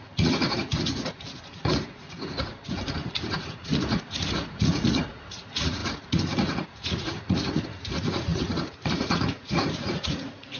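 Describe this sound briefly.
Stone pestle (ulekan) crushing and grinding chillies, shallots and garlic in a stone mortar (cobek).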